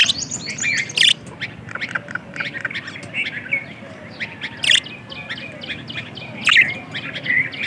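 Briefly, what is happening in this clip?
Budgerigars chattering and warbling: a continuous twittering broken by many short, sharp, loud chirps.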